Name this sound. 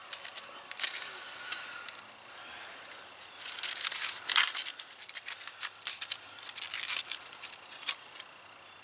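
aluminum foil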